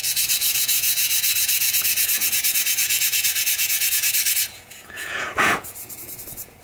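400-grit sandpaper rubbed by hand in rapid, even back-and-forth strokes over a charred hickory hammer handle, lightly sanding off dark spots of char. The strokes stop a little past halfway, followed by one brief louder swish and a few faint strokes.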